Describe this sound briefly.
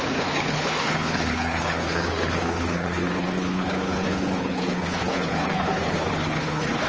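Classic cars driving slowly past one after another, their engines running at low revs.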